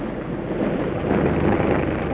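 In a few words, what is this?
boat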